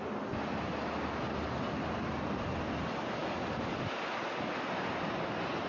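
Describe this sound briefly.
Electric commuter train passing through a station at speed.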